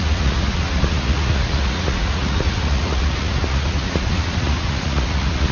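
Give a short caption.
Steady outdoor ambience with a low rumble of wind on the microphone and an even hiss, with a few faint high bird chirps now and then.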